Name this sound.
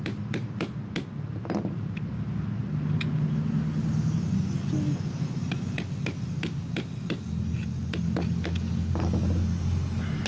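pliers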